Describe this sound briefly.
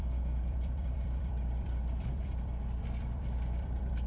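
Fishing boat's engine-driven hydraulics switched on.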